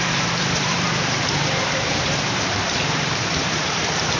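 Heavy rain falling steadily on a wet paved yard, an even unbroken hiss of rain.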